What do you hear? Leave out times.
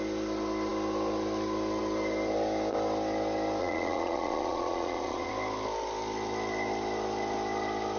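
A steady hum made of several fixed tones.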